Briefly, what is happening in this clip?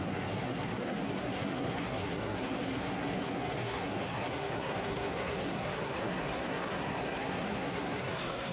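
Railroad cars rolling past at close range: a steady rumble of steel wheels on rail.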